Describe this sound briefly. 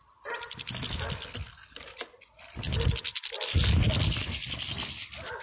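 Finches at a sunflower-seed feeder close to the microphone: several loud bursts of wing flutter and scuffling as birds land and take off, with short calls in between.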